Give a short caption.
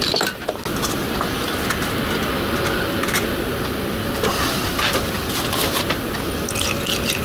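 Spanner clicking on the boiler's blanking plugs as they are tightened.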